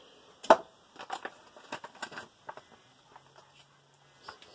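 A ration food pouch being handled and opened: a sharp click about half a second in, then scattered crinkles and light taps.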